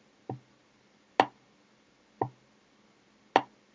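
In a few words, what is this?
computer mouse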